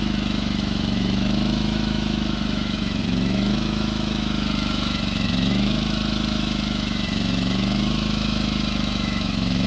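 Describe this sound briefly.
Firman 2100-watt inverter generator's small engine running steadily at idle.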